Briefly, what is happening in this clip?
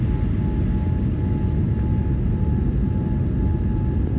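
Steady cabin roar of a Boeing 787-8 airliner's GEnx-1B turbofans and airflow, heard from inside the passenger cabin. A thin steady whine sits above the deep rumble.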